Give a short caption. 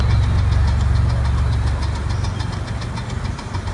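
Pacific-type (4-6-2) live-steam ride-on scale locomotive running at a distance.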